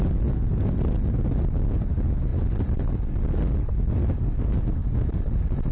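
Loud wind buffeting on the microphone of a motorcycle riding at road speed, covering the bike's running engine.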